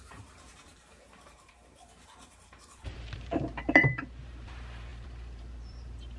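Teeth being brushed with a manual toothbrush, quick scratchy scrubbing strokes. About two and a half seconds in this gives way to a ceramic mug and teapot clinking together, one clink ringing briefly, over a steady low hum.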